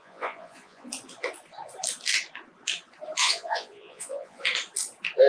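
A man speaking through a handheld microphone in short broken phrases with brief pauses, many of them sharp hissing sounds.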